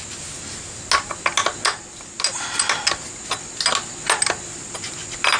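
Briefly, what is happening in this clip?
Wrench clicking and clinking against a motorcycle's swingarm chain adjuster bolt, turned in short strokes to draw the chain tight; the clicks come in irregular clusters.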